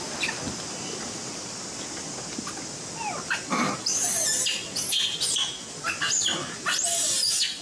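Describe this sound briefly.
Young macaque screaming.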